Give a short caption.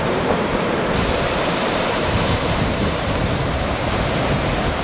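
Ocean surf breaking and washing up a sandy beach.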